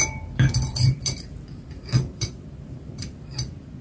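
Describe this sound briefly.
A metal screwdriver shaft and a wire hook clinking and tapping against the rim of a glass beaker: a scattered series of light clinks.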